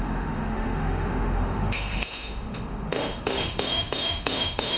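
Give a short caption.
Hand hammer tapping quickly on a small mild-steel bar frame held against an anvil, each strike ringing off the steel. The tapping comes in runs.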